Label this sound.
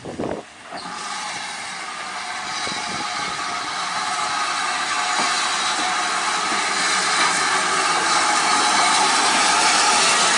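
steam locomotive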